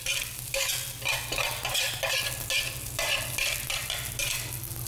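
Wire whisk scraping and tapping egg batter out of a bowl into a hot frying pan: a quick, irregular run of clicks and scrapes over the sizzle of the batter frying in the greased pan.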